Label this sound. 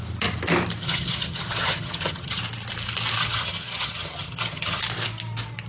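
plastic bag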